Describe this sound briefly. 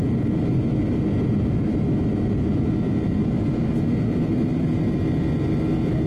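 Cabin noise inside a Boeing 737-800 in flight: its CFM56-7B turbofan engines running steadily, heard through the cabin wall as a loud, even drone with a few steady tones over it.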